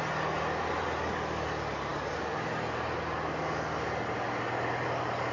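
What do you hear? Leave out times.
Steady drone of potash mill machinery: a constant hiss over a few low hums that shift slightly.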